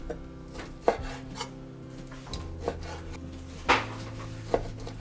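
Chef's knife slicing braised pork belly on a wooden cutting board. About five irregular sharp knocks of the blade against the board sound as each slice goes through, the loudest about three and a half seconds in.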